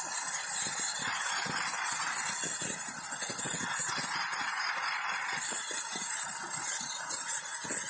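Compressed-air sandblasting gun blasting a wooden louvred shutter: a steady rushing hiss of air and abrasive, with irregular crackling underneath.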